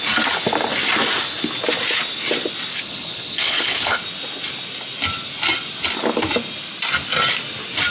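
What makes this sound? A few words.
shovel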